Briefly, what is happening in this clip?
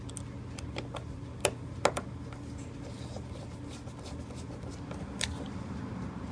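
Scattered small clicks and ticks of a screwdriver and screws against a laptop hard drive's metal caddy as the caddy screws are driven back in, over a faint low hum.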